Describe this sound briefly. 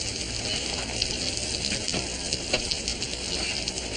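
Steady hiss with many faint scattered crackles and ticks, the surface noise of an old, worn soundtrack; no distinct sound event stands out.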